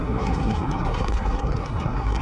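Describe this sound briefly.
Steady wind rumble on the microphone of a camera riding on a moving bicycle, mixed with tyre and road noise from rolling on asphalt.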